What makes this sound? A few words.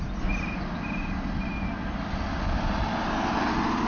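car engine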